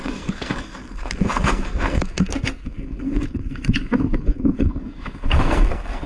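Small motorcycle engine running, with a steady low rumble and many irregular clicks and knocks.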